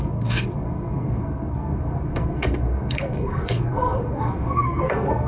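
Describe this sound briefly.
A small perfume sample atomizer sprayed onto skin in several short puffs, mixed with light clicks from handling the plastic vial.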